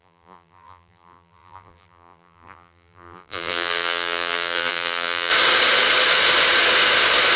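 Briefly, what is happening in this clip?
Scissors snipping through a tennis ball.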